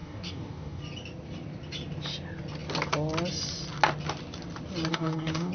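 Hands handling a lockset's metal latch and its clear plastic clamshell packaging: scattered light clicks and knocks, with a short stretch of plastic crinkling about halfway through, over a steady low hum.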